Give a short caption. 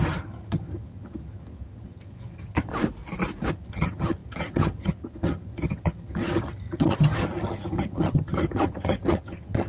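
Fabric scissors trimming a stitched seam allowance on a canvas bag: a quick rustle of the bag being handled.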